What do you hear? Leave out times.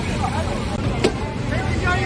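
A telehandler's diesel engine running steadily under the voices of a crowd.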